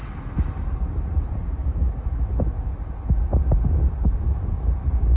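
Low, steady rumble of a car's running gear and tyres heard inside the cabin while driving slowly, with a few soft knocks.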